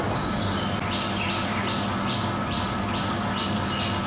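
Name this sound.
birds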